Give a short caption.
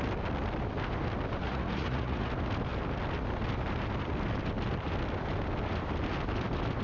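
Heavy wind buffeting the microphone held out of a fast-moving passenger train, over the steady running noise of the train.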